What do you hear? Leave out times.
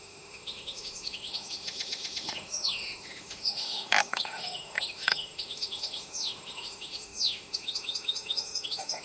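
Caged songbird singing long phrases of rapid, high chirps and trills.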